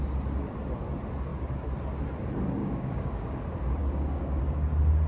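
Low, steady rumble of a motor vehicle's engine running close by, growing louder near the end.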